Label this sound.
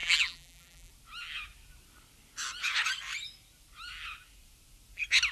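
campfire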